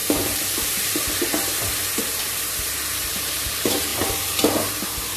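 Chopped onion sizzling in hot oil in a metal pot as it is sautéed and stirred with a spatula, which scrapes and knocks against the pot; the sharpest clinks come about three and a half and four and a half seconds in.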